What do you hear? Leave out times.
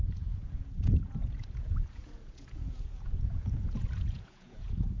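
Water rushing and lapping against a moving canoe close to the microphone, with uneven wind rumble on the microphone that dips briefly a few times.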